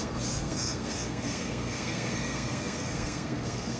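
A heavy tailor's iron pressed and slid over wool trouser cloth on a padded table: a few quick rubbing strokes in the first second and a half, then a steady rubbing noise.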